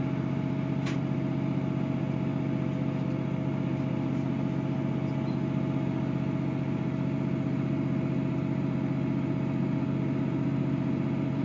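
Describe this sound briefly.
Underfloor diesel engine of a Class 159 multiple unit running hard and steadily under power, heard inside the passenger saloon as a loud, even drone with a steady hum in it.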